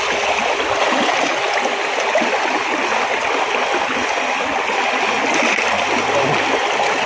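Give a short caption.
River water flowing and splashing steadily.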